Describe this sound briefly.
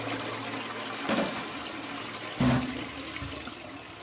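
Motorhome toilet flushing: a low steady hum.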